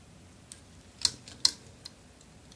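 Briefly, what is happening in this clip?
Light metal clicks of a Torpedo Dynacord S typewriter's tabulator rod and its small spring being handled and unhooked by hand.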